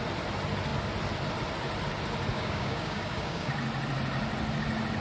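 A steady low hum with a continuous hiss: background machine noise, without distinct events.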